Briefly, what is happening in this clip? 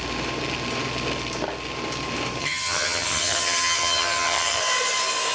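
Table saw running and cutting rabbets along the edges of wooden boards: three passes, each a louder, harsher stretch as the blade goes through the wood over the steady motor hum and whine.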